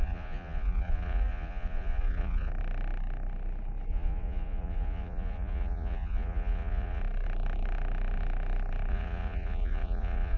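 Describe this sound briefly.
Steady low engine rumble with a hum of noise, heard from inside a stopped vehicle's cab.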